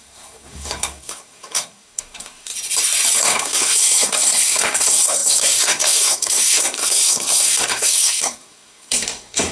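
Bronze bore brush on a cleaning rod scrubbed rapidly back and forth through the rifle bore of a Kar98k barrel, a dense metallic scraping that clears corrosion roughness from the bore. A few light clicks come first, and the scrubbing pauses briefly near the end before starting again.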